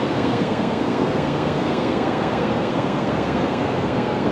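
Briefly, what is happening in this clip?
Steady outdoor background noise: wind and distant traffic rumble, with faint low engine hums that drift slowly in pitch.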